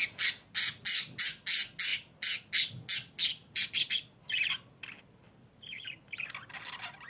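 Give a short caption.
Budgerigars chirping and warbling in a continuous chatter.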